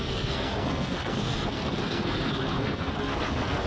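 Motorcycle engines running at riding speed, with wind rushing over the microphone.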